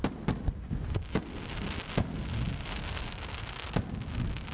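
Aerial firework shells launching and bursting: a quick run of sharp booms in the first second and a half, a louder bang about two seconds in, then a dense spell of crackling, with another loud bang about four seconds in.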